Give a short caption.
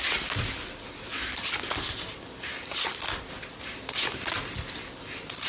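A deck of fortune-telling cards shuffled and handled by hand: irregular soft slaps and clicks of cards against each other.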